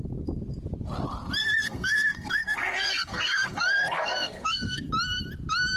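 Puppy yelping repeatedly while tussling with a larger dog: short high yelps, each rising in pitch, about two or three a second from about a second in, over a low rumble.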